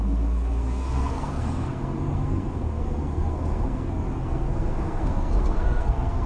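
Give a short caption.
Mercedes-Benz car's engine and road noise heard from inside the cabin, with a steady low rumble.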